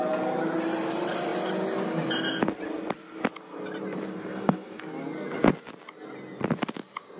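Stick-welding arc crackling as weld is laid onto the teeth of a truck differential pinion, with sharp sporadic pops from about two and a half seconds in.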